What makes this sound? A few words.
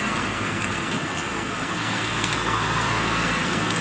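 road traffic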